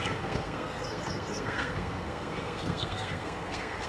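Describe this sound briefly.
Indian Railways passenger coaches rolling past at trackside, a steady rumble of wheels on the rails. Birds chirp over it again and again, with short high notes that glide up and down.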